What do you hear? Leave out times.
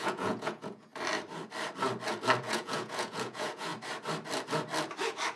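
Japanese pull saw cutting through a small piece of timber held in a vise, its blade riding along a magnetic saw guide.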